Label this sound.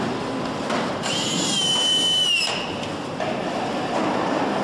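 power screwdriver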